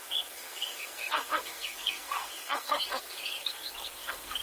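Common redshank calling: a run of short, sharp piping notes, several a second, with other birds calling around it.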